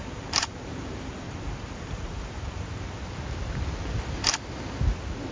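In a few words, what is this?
camera shutter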